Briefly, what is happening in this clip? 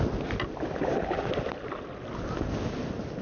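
Wind buffeting the microphone.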